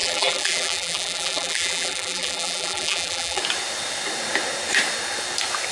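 A few faint, sharp clicks and taps as a soldering iron tip and fingers work against a MOSFET's metal legs on a circuit board, several in the first two seconds and one more near the end, over quiet room tone.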